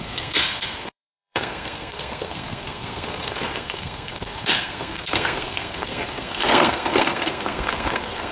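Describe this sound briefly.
Wood fire crackling with scattered sharp pops.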